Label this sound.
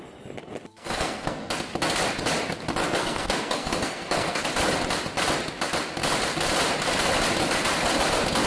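firecrackers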